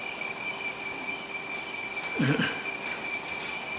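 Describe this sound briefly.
Steady hiss with a constant high whine and a lower hum, the background noise of an old tape recording.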